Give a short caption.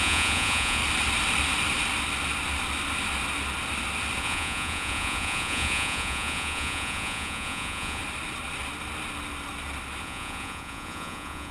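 Kreidler moped engine running while riding, with wind noise on the microphone.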